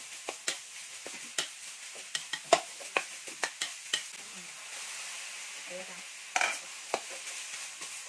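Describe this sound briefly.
Minced pork stir-frying in a wok over a gas burner: a steady sizzle with frequent sharp clacks and scrapes of a metal spatula against the wok.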